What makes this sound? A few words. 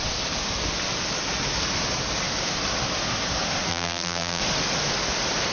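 creek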